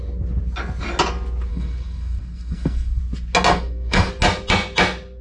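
Body hammer tapping a sheet-steel flange clamped in a bench vise, straightening an edge that curved during the bend. A few faint knocks come first. From a little past halfway there is a quick run of about eight sharp metallic taps, roughly three a second, each leaving a short ringing note.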